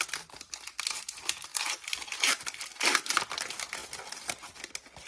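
Foil wrapper of an Upper Deck hockey card pack being torn open by hand, a dense crinkling crackle with sharp snaps that starts abruptly.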